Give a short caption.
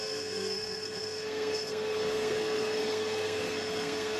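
Tool and cutter grinder running, with its noisy motor, while a vacuum cleaner hose sucks dust at the wheel as a diamond dresses the stone. A steady whine over a rush of air.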